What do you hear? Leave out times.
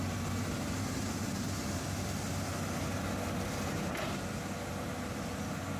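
Caterpillar 320D hydraulic excavator with its diesel engine running steadily under load as it digs.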